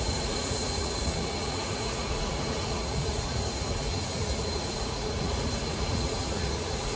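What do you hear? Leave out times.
Steady steam hiss in the cab of Southern Railway 4501, a 2-8-2 Mikado steam locomotive.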